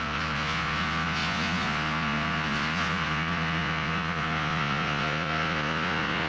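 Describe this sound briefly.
Engine of an old Case IH loader tractor running steadily as it works in heavy brush.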